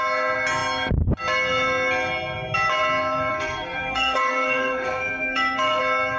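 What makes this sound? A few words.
church bell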